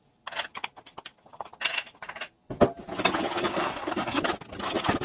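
Flour poured from a bowl into a nonstick saucepan of sugar, with short rustles and scrapes. About two and a half seconds in comes a knock, then a wooden spoon scrapes and stirs the dry flour and sugar around the pan for nearly three seconds before stopping suddenly.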